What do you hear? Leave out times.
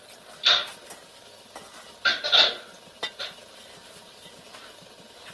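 A cat licking its fur while grooming: a few short, raspy scraping bursts at irregular intervals.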